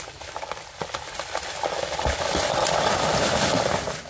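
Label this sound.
dry leaves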